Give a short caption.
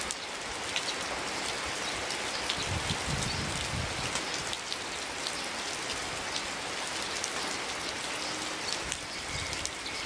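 Steady rain falling, an even hiss dotted with many close individual drop impacts.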